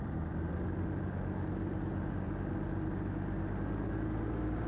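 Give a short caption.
Paramotor engine and propeller running steadily.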